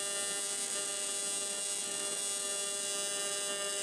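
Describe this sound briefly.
Welding arc buzzing steadily on the aluminum throwout-bearing stub of a 2008 Subaru Legacy five-speed manual transmission, laying the last section of the weld.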